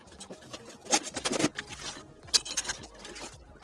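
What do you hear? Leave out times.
Irregular small knocks, rustles and patter of kitchen cleaning at a steel sink, as a wet dishcloth is handled and wrung out.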